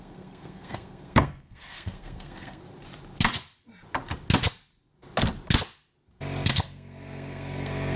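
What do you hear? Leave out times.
Angled nail gun firing again and again, driving nails through pine wall boards: dozens of sharp separate shots, some in quick pairs and runs.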